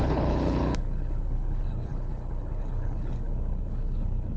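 Fishing boat's engine running with a steady low rumble. A broader rushing noise over it cuts off abruptly about a second in.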